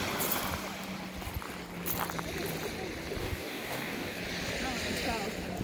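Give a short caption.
Wind on the microphone and small lake waves washing onto the shore, with occasional footsteps crunching on pebbles.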